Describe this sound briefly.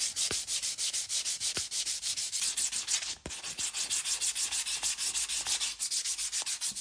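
A strip of abrasive pulled rapidly back and forth around a wooden axe handle by hand, shoe-shine style, sanding it smooth: a fast, even run of rasping strokes.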